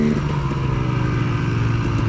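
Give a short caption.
Yamaha WR450F dirt bike's single-cylinder four-stroke engine under way on a trail.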